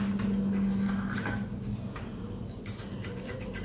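Knife blade run around the inside edge of a glass baking dish to loosen a baked crème caramel: faint scraping with light ticks against the glass, and one sharper click about three-quarters through. A low steady hum stops about halfway.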